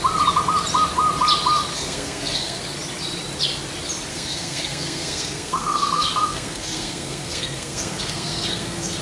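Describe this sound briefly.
Zebra dove (perkutut) giving its rapid staccato trilled coo.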